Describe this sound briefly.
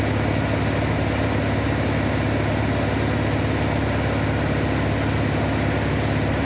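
Van's RV-7A light aircraft's piston engine and propeller running steadily in flight: an even, unchanging drone with no rise or fall in pitch.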